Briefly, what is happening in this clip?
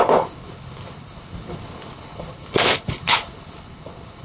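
Handling noise of small plastic toys on a tabletop.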